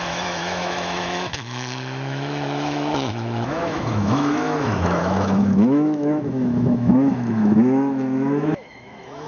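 Rally car engines at full throttle on a snow and gravel stage, in several short clips cut together. The engine note is steady at first, then rises and falls over and over with gear changes and lifts, before it cuts off suddenly near the end.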